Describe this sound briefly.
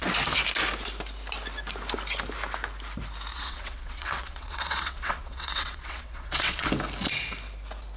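Hammer striking sheet steel.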